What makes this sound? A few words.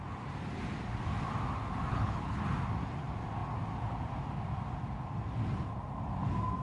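wind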